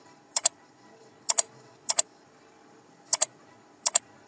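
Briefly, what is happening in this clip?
Computer mouse button clicks, about fifteen of them spread unevenly, each a quick double click of press and release, over a faint steady hum.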